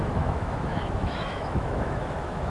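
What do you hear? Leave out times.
Wind buffeting the microphone in an uneven low rumble.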